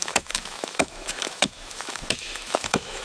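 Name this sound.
axe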